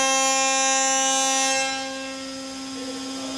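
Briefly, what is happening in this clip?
CNC 5-axis machining center's spindle and cutter milling a hollow extruded train-door profile: a loud, steady whine with many evenly spaced overtones.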